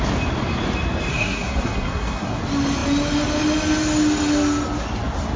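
Subway train moving slowly along the track: a steady low rumble of the cars, with a held whining tone from about three seconds in until about five seconds.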